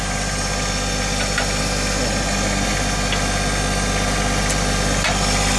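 John Deere 1025R's three-cylinder diesel engine running steadily, with two short metallic clicks, one about one and a half seconds in and one near the end.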